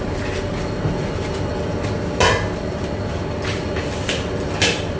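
A few knocks of a spatula against a stainless steel pot, one sharp and loud about two and a half seconds in, then three lighter ones, over a faint steady background noise.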